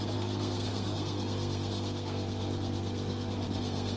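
Tractor-driven grain thresher running steadily: the tractor's engine drone and low hum under the constant whirring hiss of the thresher drum and fans.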